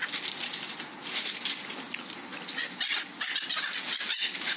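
A flock of black-headed gulls calling close by, with many short calls overlapping.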